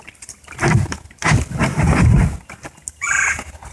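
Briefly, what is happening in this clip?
Knocking and rattling against a metal jon boat's hull as a limb line is grabbed and hauled in over the side.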